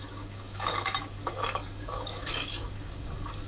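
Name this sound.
stirring spoon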